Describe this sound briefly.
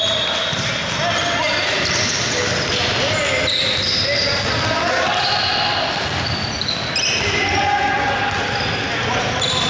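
Live basketball game in a reverberant gymnasium: the ball bouncing on the hardwood floor and players calling out to each other, with a couple of brief high squeaks.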